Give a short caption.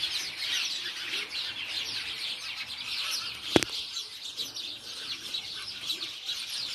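Many small birds chirping continuously in a dense chatter.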